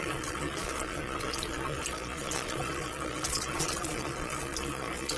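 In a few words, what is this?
water tap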